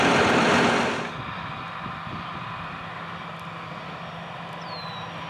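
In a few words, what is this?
tractor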